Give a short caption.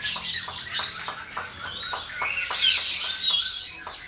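Lovebirds singing: a fast, nearly unbroken stream of high-pitched chirps and trills, with several calls overlapping.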